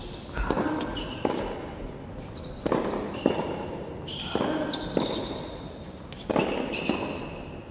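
Tennis rally on an indoor hard court: racket strikes and ball bounces about every three quarters of a second, each echoing in the hall, with short high squeaks from tennis shoes on the court.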